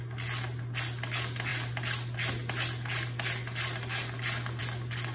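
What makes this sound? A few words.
socket wrench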